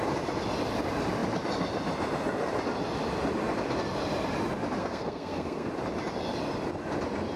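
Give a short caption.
Double-stack container train rolling past, a steady rumble of steel wheels on the rails with a clickety-clack of the cars.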